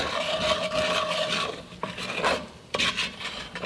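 A spatula stirring dry oven-browned flour into oil in an enamelled cast-iron Dutch oven, scraping steadily around the bottom of the pot in uneven strokes as the roux is mixed.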